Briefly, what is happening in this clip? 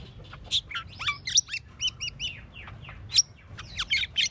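Asian glossy starling (Aplonis panayensis) singing.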